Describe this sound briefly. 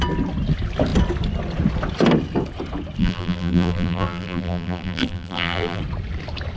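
Steady low rumble of wind on the microphone aboard a small fishing boat, with scattered knocks and clicks from gear being handled.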